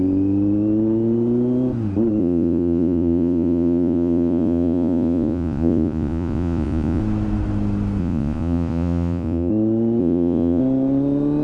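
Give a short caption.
Kawasaki Z900's inline-four engine accelerating hard through the gears on the road. Its pitch climbs under throttle and drops sharply at each shift, several times, over steady wind and road noise.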